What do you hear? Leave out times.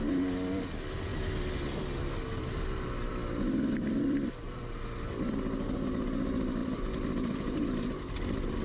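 Dirt bike engine being ridden hard, its pitch rising and falling again and again as the throttle is opened and closed.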